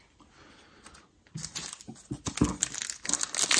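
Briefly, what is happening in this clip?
Foil Yu-Gi-Oh! booster pack wrapper crinkling and tearing open.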